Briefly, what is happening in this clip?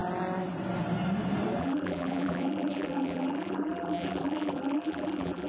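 Audi Sport Quattro S1's turbocharged five-cylinder engine revving hard, its pitch rising and falling again and again as the car is driven sideways. Tyres squeal under the slides.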